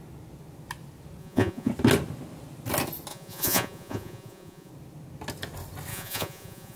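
Hands handling a hollow plastic toy gun and its plastic and cardboard parts on a tabletop: two sharp plastic knocks, the second the loudest, then scattered clicks and rustles.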